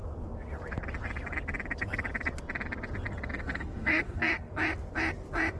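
Duck call blown in a mallard cadence: a rapid chatter, then a run of loud, evenly spaced quacks, about two and a half a second, starting about three and a half seconds in. A low wind rumble runs underneath.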